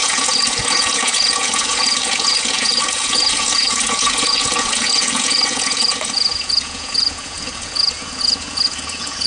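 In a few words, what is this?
fountain water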